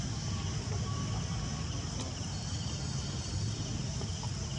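Outdoor background noise: a steady low rumble with a constant high insect buzz over it.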